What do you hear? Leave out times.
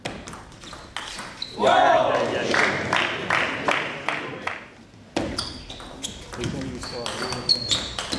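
Table tennis ball clicking off rackets and table in quick exchanges, in several rallies separated by short pauses. Loud voice shouts break in during the rallies.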